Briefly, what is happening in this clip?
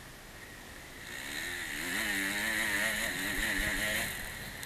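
Motocross bike engine heard through a helmet camera over a steady rush of noise.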